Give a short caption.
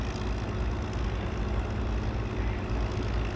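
A large engine running steadily with a deep, even hum.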